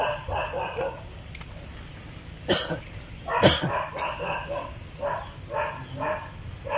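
A dog barking repeatedly, with two sharp, loud barks about two and a half and three and a half seconds in and quicker short barks after. Birds chirp faintly in the background.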